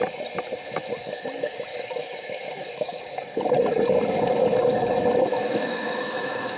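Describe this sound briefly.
Underwater sound of a scuba diver breathing through a regulator, heard through the camera housing.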